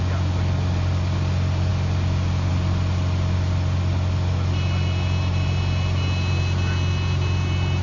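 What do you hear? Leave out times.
Cessna O-2A's rear engine running steadily on its own with the front propeller feathered, a loud, even drone with airflow noise heard inside the cockpit.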